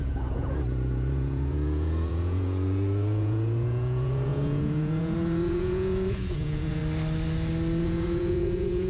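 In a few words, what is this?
motorcycle engine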